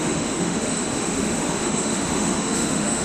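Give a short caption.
Multi-head servo oil filling machine running, a steady mechanical hum and hiss with a thin high whine over it.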